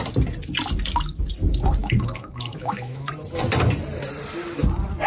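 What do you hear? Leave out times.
Metal tools clinking and knocking against boiler pipe fittings, with water dripping.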